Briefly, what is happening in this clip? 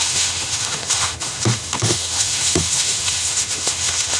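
Hands kneading and squishing damp fishing groundbait in a plastic bowl, a continuous gritty rustling, with a few sharp knocks spread through it.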